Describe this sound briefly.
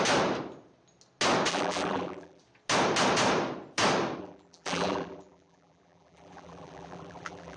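HK45C .45 ACP pistol firing in three quick strings of about three shots each.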